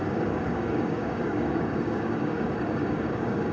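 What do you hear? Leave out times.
Hand hammer striking steel on an anvil.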